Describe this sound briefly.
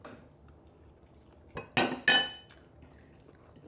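Forks and spoons clinking and scraping against ceramic plates and bowls during a meal.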